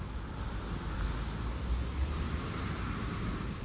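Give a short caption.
Steady road traffic noise with wind buffeting the microphone in uneven low rumbles.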